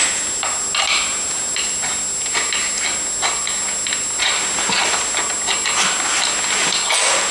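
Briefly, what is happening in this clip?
Irregular light metallic clicks and taps of a hex key working the bolts of a lathe headstock's clutch cover, loosening them.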